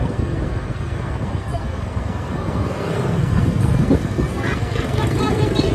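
Street traffic: a steady low rumble of motorbikes going by, with a voice starting up near the end.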